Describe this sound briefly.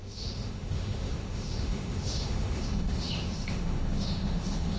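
Birds chirping and calling again and again over a steady low background rumble.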